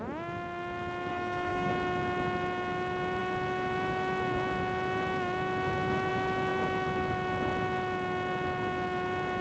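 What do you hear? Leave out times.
Parrot Disco's electric motor and pusher propeller, heard over wind rushing past the onboard microphone.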